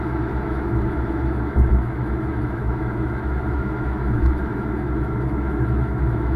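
BMW M2's turbocharged straight-six running steadily under way, with road noise, and a brief thump a little over one and a half seconds in.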